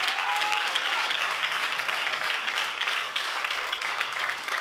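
Congregation applauding, a dense patter of many hands clapping that thins a little near the end.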